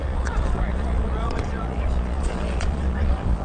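Busy city-park ambience: a steady low traffic rumble under faint background chatter from people nearby, with a sharp click about two and a half seconds in.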